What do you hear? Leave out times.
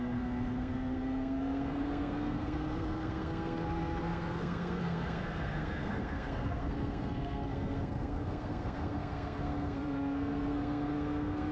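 Rotax two-stroke kart engine racing round a circuit.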